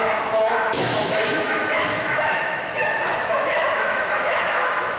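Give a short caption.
Dogs barking and yipping over the steady chatter of a crowd, with a few sharp yips standing out.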